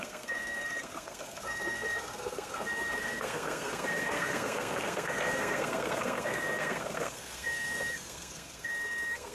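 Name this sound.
reversing beeper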